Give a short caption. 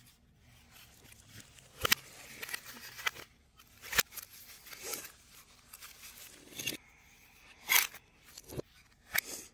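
3D puzzle pieces being handled and fitted together: irregular sharp clicks, with short scrapes and crinkles between them.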